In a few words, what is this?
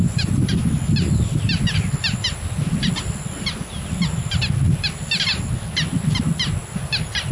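birds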